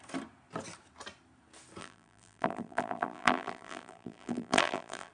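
Handling noise from a hockey card box on a wooden tabletop: a few light clicks, then louder clusters of taps and scrapes around the middle and again near the end.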